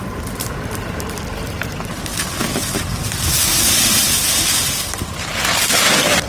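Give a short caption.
Open fire of dry brush and palm fronds burning around oil tins, crackling and popping throughout.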